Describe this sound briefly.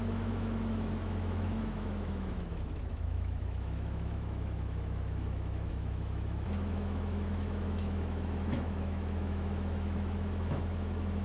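1946 Ford 2N tractor's four-cylinder flathead engine running after a head gasket replacement, burning off antifreeze left in the cylinders.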